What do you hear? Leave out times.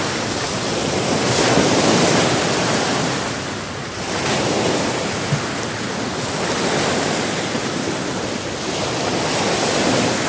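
Stormy sea.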